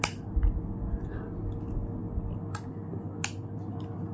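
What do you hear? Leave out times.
Metal spoon clinking and scraping against a glass bowl during eating: a handful of sharp clicks spread through.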